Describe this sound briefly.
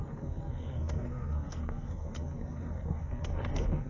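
Mountain bike ridden over a rough, uneven dirt path, with wind rumbling on the microphone and the bike rattling and clicking over the bumps.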